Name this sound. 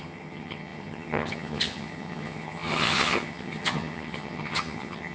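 chewing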